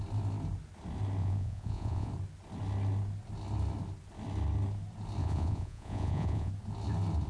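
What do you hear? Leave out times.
Electric bell-ringing motor humming in a pulsing rhythm as it drives the chain wheel and swings a church bell up; the clapper has not yet struck, so no bell tone sounds.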